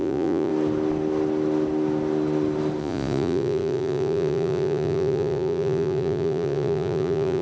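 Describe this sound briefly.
Outboard motor of a river longboat running under way, a steady engine hum.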